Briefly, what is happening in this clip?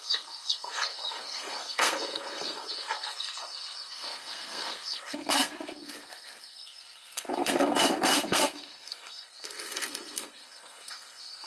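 Hot oil sizzling with a fine, dense crackle, while a knife cuts through crispy fried pork belly on a cutting board, giving a few sharp knocks and crunches. Chickens cluck in the background.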